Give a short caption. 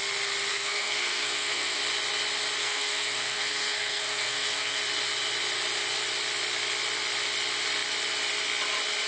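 Belt grinder running with a steel push-dagger blade pressed against the belt in a bevel jig, grinding steadily: a continuous hiss of abrasive on steel over the machine's steady tone, which shifts slightly a couple of times as the pressure on the blade changes.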